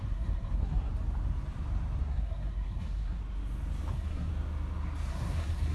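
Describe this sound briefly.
Scania Omnidekka double-decker bus's diesel engine running with a steady low drone, heard from the upper deck.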